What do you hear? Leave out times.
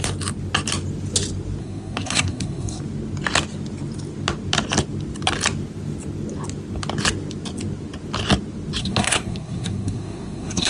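Irregular sharp clicks and soft taps as coloured heart-shaped pieces are popped out of a plastic mould tray and dropped into a plastic basin of foam beads and glitter.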